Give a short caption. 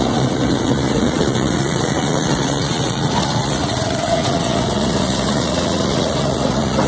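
Go-kart engines running steadily on the track, heard from on board a moving kart, with a dense rushing noise over them and the engine pitch wavering slightly.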